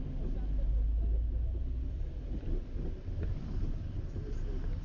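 Car cabin rumble while driving on a wet road: a steady low engine and road drone, heaviest a second or two in.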